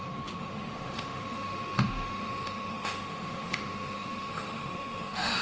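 Eating sounds of someone biting kernels off a buttered corn cob on a plate with the mouth alone: scattered soft clicks and bites, a sharper knock about one and a half seconds in, and a short noisy rush near the end.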